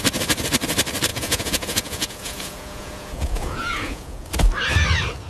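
A Cape porcupine's quills rattling: a fast dry run of many clicks for the first couple of seconds, the sound of a porcupine shaking its quills in defence. Near the end, two short growls, each with a low rumble and a rough rasp above it.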